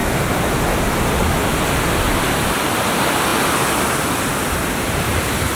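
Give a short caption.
Atlantic surf breaking and washing up a sandy beach.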